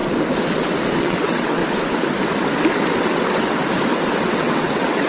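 Fast mountain river rushing steadily over rocks and small rapids.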